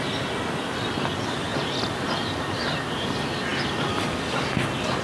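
Steady outdoor background noise with scattered short, high bird chirps, and a single sharp knock about four seconds in.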